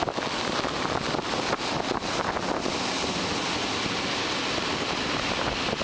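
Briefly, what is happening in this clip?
Heavy surf breaking and washing along the shore, a loud steady roar of sea, with strong wind buffeting the microphone.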